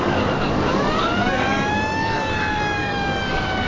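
A siren winding up, its pitch rising for about a second, then holding and slowly sinking.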